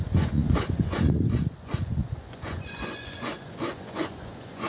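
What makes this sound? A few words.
knife sharpening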